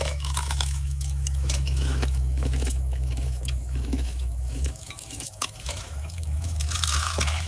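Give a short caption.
Someone biting and chewing crunchy fried leaves, with many small irregular crunches.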